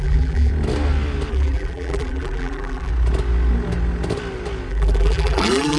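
Trials motorcycle engine revving in short repeated blips, with sharp knocks and clatter in between. About five and a half seconds in, a louder sustained sound swells up.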